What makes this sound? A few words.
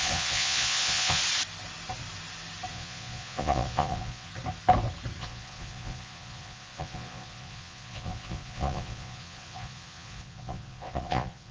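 frying meat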